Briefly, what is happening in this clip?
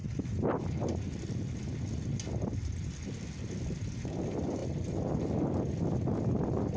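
Steady rumble of riding along an asphalt road, with wind buffeting the microphone in irregular swells.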